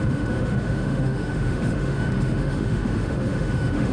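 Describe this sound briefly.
Boeing 737-700 airliner in flight, heard inside the cabin: the even drone of its CFM56-7B turbofan engines and the rush of air over the fuselage, with a steady high whine.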